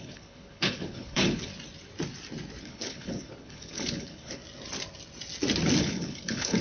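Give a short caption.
Irregular knocks, clicks and crinkles of plastic sheeting and a metal frame as a person moves across a canopy roof covered in torn polycarbonate.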